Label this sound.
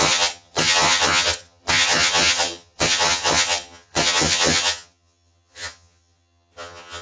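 Nerf blaster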